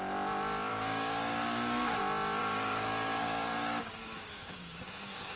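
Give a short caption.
Caterham R400 engine heard from the open cockpit at racing speed. It revs up hard several times, each rise in pitch cut by a quick upshift.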